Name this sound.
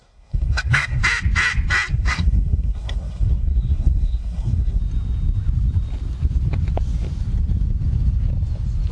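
duck hunt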